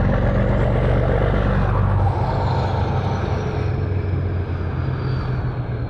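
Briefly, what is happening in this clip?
Volvo FH16 520 truck's 16-litre straight-six diesel with an open exhaust pipe, heard from inside the cab, pulling away with the revs repeatedly rising and dropping back. A high turbo whistle rises and falls over the engine note.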